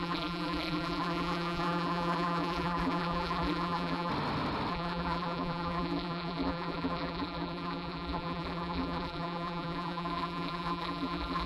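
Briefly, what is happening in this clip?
Suzuki Hayabusa's inline-four engine running at steady road speed, its note shifting down a few times as the revs change, over a dense rush of wind and wet-road noise.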